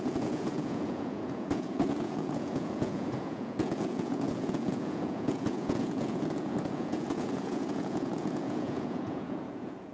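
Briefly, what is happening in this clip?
Fireworks display.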